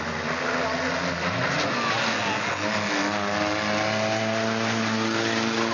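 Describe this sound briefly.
Banger racing cars' engines running hard around the track.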